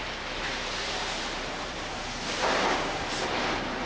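Water spraying from a hose nozzle onto a motor grader's battery box, washing corrosion off the battery cables and terminals: a steady hiss of spray that swells louder a little past halfway.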